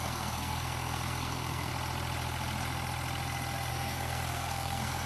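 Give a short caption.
Eicher 548 tractor's diesel engine running steadily at a constant speed, with no revving, while the tractor sits in deep paddy-field mud.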